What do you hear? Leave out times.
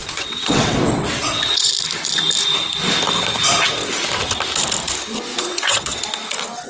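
Plastic containers and a lid being handled, giving a busy run of small clicks, knocks and rattles as leftover sugar is moved into a storage container.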